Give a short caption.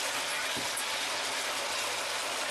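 Tomato and yogurt masala frying and sizzling steadily in a nonstick wok.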